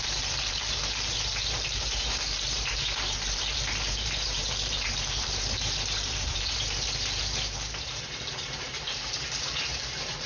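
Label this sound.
rain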